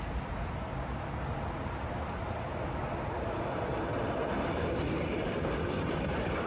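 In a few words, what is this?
tram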